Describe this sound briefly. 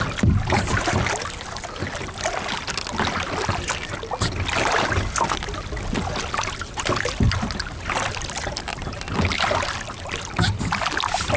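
Double-bladed kayak paddle strokes: the blades dipping into the water and splashing in an uneven rhythm, with water dripping off them and a few louder dull thumps.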